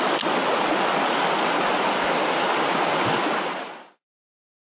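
Steady rush of flowing river water, with a single sharp click about half a second in. It fades out to silence about four seconds in.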